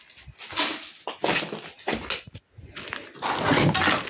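Rustling and scraping of debris (wooden boards, paper and rubble) being handled and shifted, in a run of short noisy bursts, with a sharper, louder knock near the end.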